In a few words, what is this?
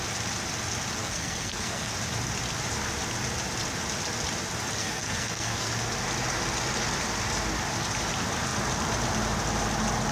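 rain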